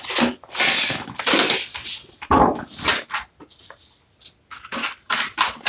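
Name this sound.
packaging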